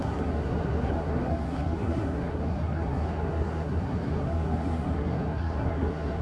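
A locomotive moving at a crawl: a steady, low engine hum and rumble, with no chuffing.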